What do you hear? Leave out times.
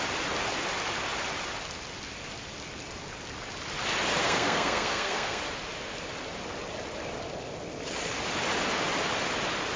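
Steady rushing noise of rain and surf.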